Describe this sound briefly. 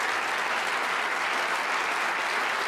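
Audience applauding steadily: many hands clapping at once in a dense, even wash.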